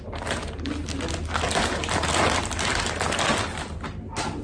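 Clear plastic zip bag crinkling in short irregular bursts as it is pulled open and a mesh ball net is drawn out of it.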